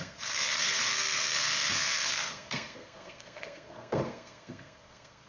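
Cordless electric screwdriver running for about two seconds, backing out a spring-loaded CPU heatsink screw, which makes a clicking noise as it comes off. A few separate light clicks follow, with one sharper knock about four seconds in.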